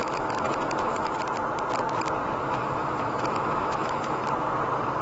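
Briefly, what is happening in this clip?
Steady road and tyre noise inside a car cruising at motorway speed.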